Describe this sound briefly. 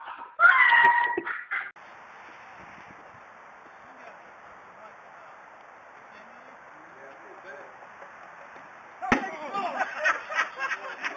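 A sudden sharp bang as a wooden prank box snaps open, followed at once by loud, pulsing laughter and shouting from the startled group.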